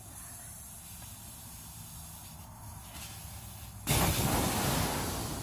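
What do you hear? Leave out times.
Air hissing out of a motorcycle rear tire through its valve stem as the tire is deflated.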